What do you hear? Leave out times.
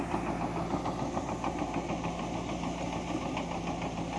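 Caterpillar D5K LGP bulldozer's diesel engine and steel tracks running under load with a fast, even clatter while it grades soil.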